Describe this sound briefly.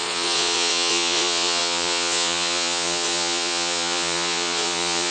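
Robot vacuum cleaner running with a steady whir.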